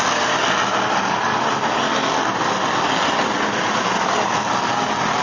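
A pack of enduro stock cars racing on an oval track, many engines running together in a steady, loud wash of sound.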